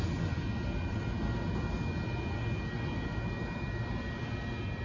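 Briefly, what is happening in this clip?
Covered hopper cars of a freight grain train rolling past, a steady loud rumble of steel wheels on the rails. Several thin steady high tones sound above the rumble throughout.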